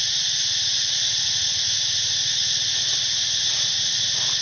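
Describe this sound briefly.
Steady insect chorus: a continuous high-pitched buzz that holds the same level throughout, with no break.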